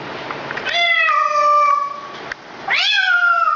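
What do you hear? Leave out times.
Repeated meowing.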